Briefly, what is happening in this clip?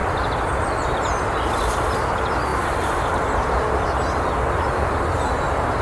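Steady outdoor background rumble with faint, scattered chirps of small birds calling throughout.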